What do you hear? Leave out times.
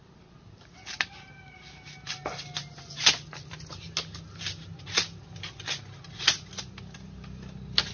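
Irregular sharp clicks and snips, as of hand work with a small cutting tool or brittle material.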